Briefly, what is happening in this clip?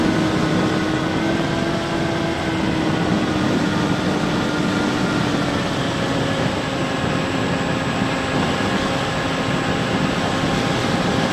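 Bixler 3 RC plane's electric motor and pusher propeller heard from an onboard camera: a steady whine that steps down in pitch a few times as the throttle is eased.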